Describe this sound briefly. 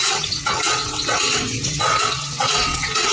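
Chopped vegetables tipped into hot oil in a metal kadhai, sizzling, with repeated clinks and scrapes of metal as they are pushed off a steel plate into the pan.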